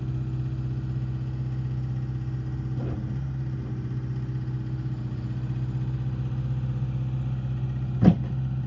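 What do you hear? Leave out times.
Kubota SVL90-2 compact track loader's four-cylinder turbo-diesel engine running steadily while the machine works its lift arms.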